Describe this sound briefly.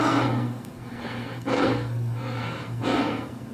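An elderly man crying.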